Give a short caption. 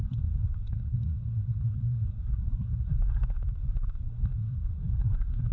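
Car driving at low speed, heard from inside the cabin: a steady low rumble of engine and road noise, with a few short clicks and knocks scattered through.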